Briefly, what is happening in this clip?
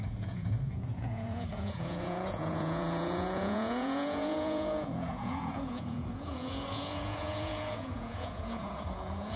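Drift car engine revving hard and falling back again and again.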